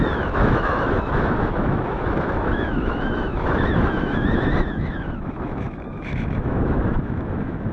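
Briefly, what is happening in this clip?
Airflow rushing over the microphone of a small keychain camera riding on a hand-launched glider in flight, with a whistle that rises and falls in pitch several times.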